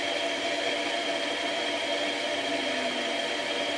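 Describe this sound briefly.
A steady whirring machine hum with several steady tones over a light hiss, holding an even level throughout.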